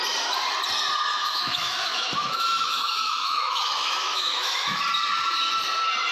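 Basketball bouncing on a hardwood gym court during live play: several thuds at irregular spacing, echoing in a large hall with voices in the background.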